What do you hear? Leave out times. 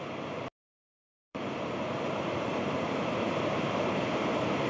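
Steady rushing noise, like wind, with no distinct tone.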